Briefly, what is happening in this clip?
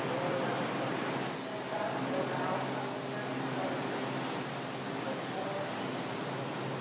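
Washington Metro Red Line train running through an underground station: a steady rumble of wheels on rail under a low motor hum.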